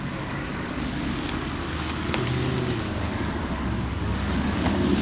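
Steady low engine hum, growing a little louder about halfway through, with a single faint click.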